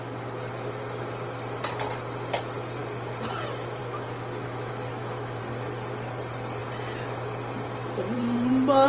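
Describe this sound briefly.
A steady low mechanical hum.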